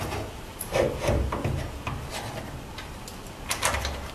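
Steel drag bar of a home-built lathe taper attachment being handled and bolted in place: scattered light metal clicks and rubbing, the loudest about a second in and again near the end.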